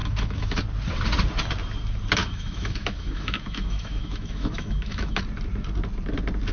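Irregular small clicks, knocks and rattles of a plastic phone mount being handled and adjusted on a truck dashboard, over a steady low hum.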